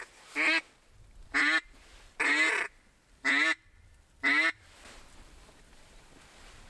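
A series of six loud duck quacks, about one a second, the first and fourth drawn out longer, then the calling stops about four and a half seconds in.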